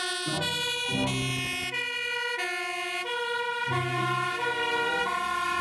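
Fire engine's two-tone siren, switching between pitches about every two-thirds of a second, cutting off suddenly near the end.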